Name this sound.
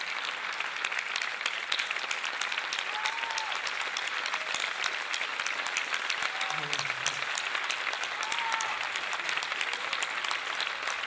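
applause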